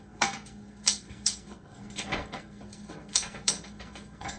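Sharp kitchen scissors snipping through dried beef, a string of crisp, irregularly spaced cuts, roughly one to two a second.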